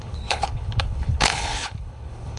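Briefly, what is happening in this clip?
Clicks and clatter of tools and parts while the ignition coils are pulled and swapped on a four-cylinder engine.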